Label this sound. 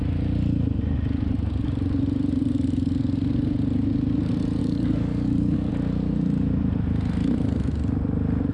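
ATV engine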